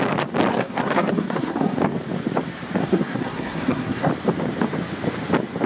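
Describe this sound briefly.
Wind buffeting the microphone over water rushing past a moving boat, with many small irregular splashes and slaps.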